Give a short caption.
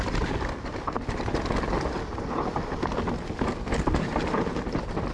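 GT Force Carbon Elite full-suspension mountain bike being ridden down a dirt forest trail: a continuous rumble of tyres on dirt and roots, with the chain and frame rattling over bumps.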